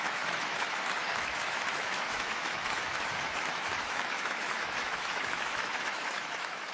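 Crowd applauding steadily, a dense clatter of many hands clapping, fading out near the end.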